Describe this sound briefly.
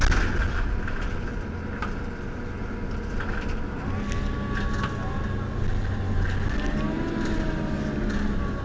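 Mercedes-Benz Citaro city bus standing with its rear-mounted engine idling.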